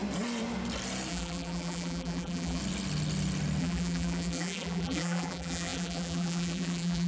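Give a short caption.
Lamborghini Aventador SV's naturally aspirated 6.5-litre V12 through a Capristo aftermarket exhaust, running at low revs with a steady drone, with a few brief rises in pitch from blips of the throttle.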